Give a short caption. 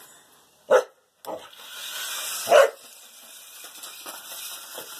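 A dog barking sharply and repeatedly at a remote-control stunt car, in bursts.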